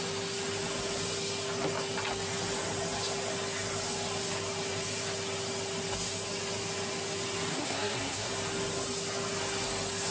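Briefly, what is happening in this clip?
Cylinder vacuum cleaner running steadily with a constant motor hum as its floor head is pushed over carpet and a rug, with a few short knocks along the way.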